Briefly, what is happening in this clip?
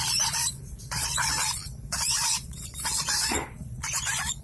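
Young lovebird chicks calling, a fast run of short, harsh, high-pitched chirps with brief pauses between them. These are the begging calls of chicks being fed by mouth.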